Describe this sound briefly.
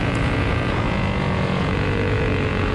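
Onboard sound of a racing kart's small single-cylinder four-stroke engine running hard on a dirt oval.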